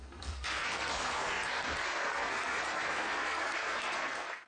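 Audience applauding, starting about half a second in and cutting off abruptly near the end.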